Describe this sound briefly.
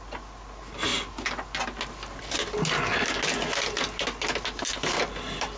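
Handling noise from unpacking a hard drive: crinkling of its foil anti-static bag with scattered small clicks and knocks.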